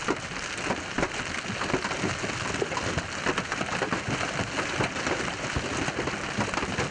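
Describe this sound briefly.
Large hail pounding down: a dense, continuous clatter of hailstones striking the road and vehicles, with many sharp individual impacts standing out from the roar.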